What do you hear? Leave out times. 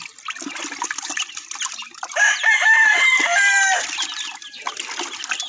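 Roosters crowing, about four long crows spread through, with softer chicken clucks and chirps in between.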